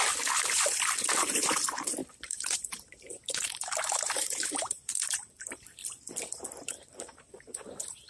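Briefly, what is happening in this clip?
Water sloshing and splashing in a gold pan as it is swirled and dipped in shallow river water to wash gravel down to concentrate.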